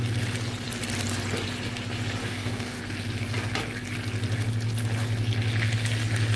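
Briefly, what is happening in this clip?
Masala-coated liver (kaleji) sizzling in oil in a non-stick pan and being stir-fried, the spatula scraping and knocking against the pan now and then, over a steady low hum. The liquid is cooking off during the bhuna stage, and the oil is starting to separate.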